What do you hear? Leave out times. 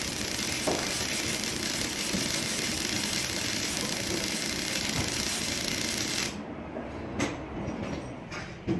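MAG welding arc on a steel wall crackling and hissing steadily.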